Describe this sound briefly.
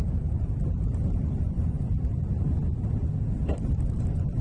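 Aircraft taking off: a loud, steady low rumble that holds evenly throughout.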